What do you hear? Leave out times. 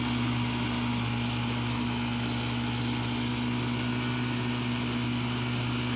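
1958 Johnson CD-15 5.5 hp two-stroke twin outboard motor throttling up.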